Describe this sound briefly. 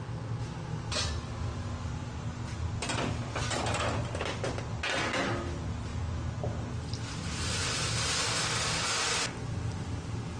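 Metal baking trays clattering and scraping against a stainless-steel rack as trays of proofed donut dough are handled, over a steady low hum of kitchen equipment.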